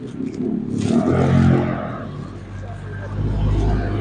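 A motor vehicle engine running on the street, swelling about a second in and rising again to a low rumble near the end.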